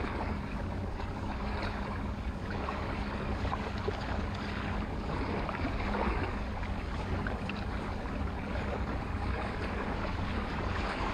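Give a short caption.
Small waves washing steadily on the shore, with wind rumbling on the microphone.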